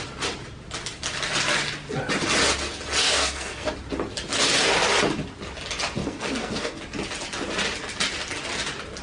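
Gift wrapping paper being ripped and rustled off a present, with two louder tears around the middle.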